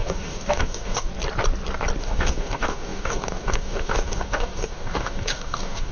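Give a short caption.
A person chewing and biting mouthfuls of rice and spicy mala stir-fry close to the microphone, with many small wet clicks and smacks of the mouth.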